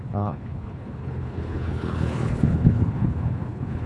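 Traffic passing on the street: a motor vehicle's engine hum swells, is loudest about three seconds in, then eases off.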